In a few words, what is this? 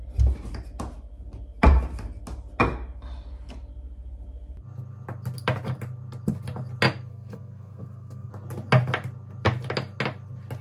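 kitchen utensils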